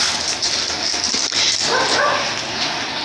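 A dog barking faintly, with one short call about one and a half seconds in, over low background hum. A single sharp click comes just before it.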